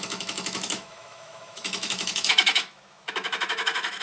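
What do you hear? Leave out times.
Turning tool cutting a spinning sycamore blank on a wood lathe.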